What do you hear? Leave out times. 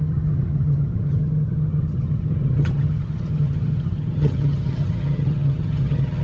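Side-by-side UTV engine running low and steady while crawling up a rock ledge, with short throttle blips that raise the pitch several times.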